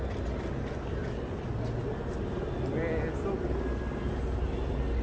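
Steady low rumble of a vehicle engine running close by, with faint voices murmuring about three seconds in.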